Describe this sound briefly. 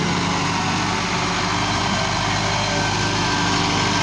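Liebherr L554 2plus2 wheel loader's diesel engine running steadily under load as the machine drives and works its bucket in dirt, with a whine that rises and falls in pitch now and then.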